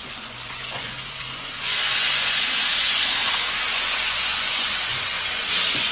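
Food sizzling on a hot cast-iron griddle plate over a charcoal kettle grill: a steady frying hiss that gets louder about one and a half seconds in.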